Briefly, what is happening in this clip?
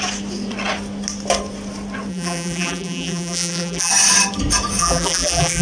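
Light clinks and scrapes of an electric heater's ceramic element plate and coiled heating wire being handled.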